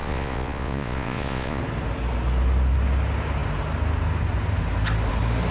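Rescue helicopter flying away at a distance, a low rumble that swells about two and a half seconds in and again near the end.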